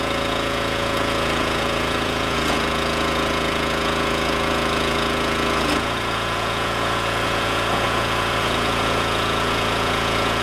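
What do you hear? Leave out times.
Engine of a Wolfe Ridge hydraulic log splitter running steadily.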